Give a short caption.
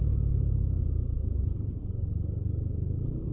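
Yamaha Aerox 155 scooter's single-cylinder four-stroke engine and exhaust, heard from the rider's seat, running and repeatedly opening up and easing off, its pitch rising and falling several times.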